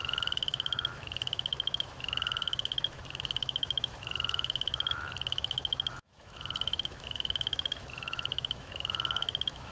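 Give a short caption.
Frog calling over and over.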